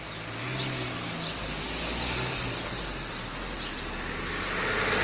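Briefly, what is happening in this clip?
A car driving past on the road.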